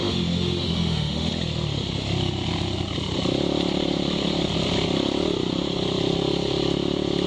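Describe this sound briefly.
Yamaha WR250 dirt bike's 250 cc four-stroke single-cylinder engine running under throttle over rough ground, revs rising and falling as the rider works the throttle.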